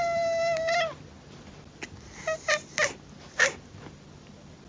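Ginger cat meowing: one long, level meow that ends about a second in, then three or four short meows between two and four seconds in.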